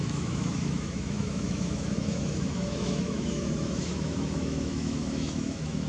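A steady low mechanical hum with a constant hiss over it.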